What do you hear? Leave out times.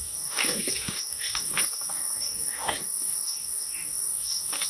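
Steady, high-pitched chirring of insects, with a few light knocks.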